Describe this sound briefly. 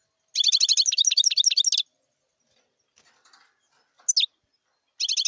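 European goldfinch singing.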